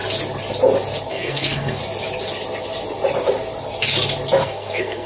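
Bathroom sink tap running into the basin, with short splashes every second or so as a person rinses her mouth from a cup after brushing her teeth.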